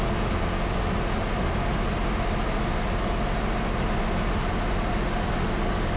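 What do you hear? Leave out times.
MSRTC bus's diesel engine running, with road noise, heard from inside the bus under way.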